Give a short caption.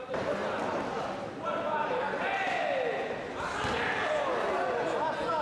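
Several people shouting over one another, loud calls with sharply falling pitch, in a large arena hall, with a thud or two of blows landing in the ring.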